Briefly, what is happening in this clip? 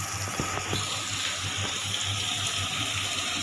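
Marinated chicken kebab pieces deep-frying in hot oil in a kadai.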